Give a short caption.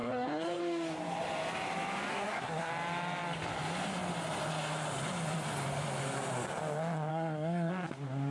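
Rally cars, among them a Peugeot 207 and a Citroën DS3, driven flat out one after another, engines revving hard. Each climbs in pitch and drops sharply at every gear change, with lifts and downshifts for the bends.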